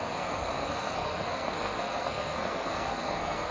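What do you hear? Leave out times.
A waterfall on a mountain creek, water rushing in a loud, steady, even hiss.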